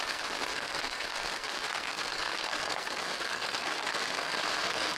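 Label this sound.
rain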